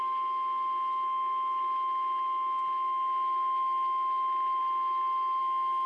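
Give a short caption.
Emergency Alert System tones announcing a Special Marine Warning. The tail of a SAME data burst comes first.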